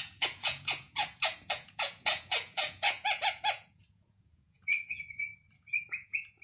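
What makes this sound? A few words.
parakeet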